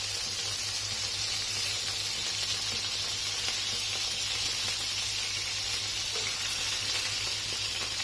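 Seekh kababs on metal skewers sizzling steadily in oil on a flat iron tawa, a continuous even frying hiss.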